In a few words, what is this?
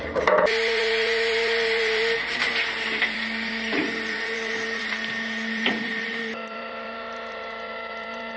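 garbage truck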